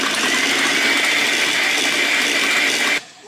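Electric hand mixer running steadily as its beaters whisk batter in a bowl, switched off abruptly a little over three seconds in.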